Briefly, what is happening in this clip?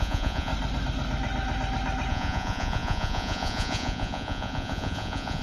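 Tractor diesel engine running under load as its front loader raises a full bucket, with a steady pulsing beat.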